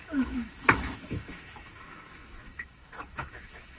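A fishing net being hauled aboard a small boat by hand: one sharp knock about a second in, then a few light clicks and taps.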